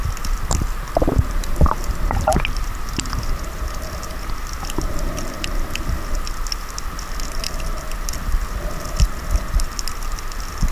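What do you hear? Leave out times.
Muffled underwater sound heard through a camera housing below the surface: a low rumble of moving water with irregular clicks and knocks, over a faint steady tone.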